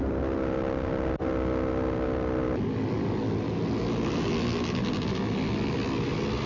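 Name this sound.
motorcycle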